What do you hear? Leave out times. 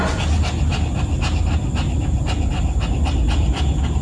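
Sick mother dog panting in quick, even breaths.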